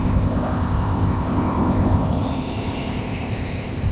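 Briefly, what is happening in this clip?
Diesel motor coaches and a transit bus driving past one after another at close range, their engines running with a steady low hum over traffic rumble.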